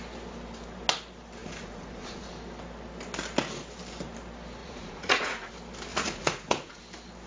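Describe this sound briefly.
Cardboard shipping box being handled and opened, its taped seam worked loose.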